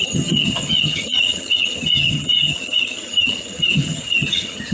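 A bird calling over and over in short chirps that each fall in pitch, about three a second and spacing out near the end, over irregular low rumbles.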